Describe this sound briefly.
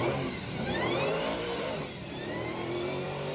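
GMC Sonoma pickup's engine revving hard during a burnout, its pitch rising and falling in several pulls over the hiss of the spinning rear tyres.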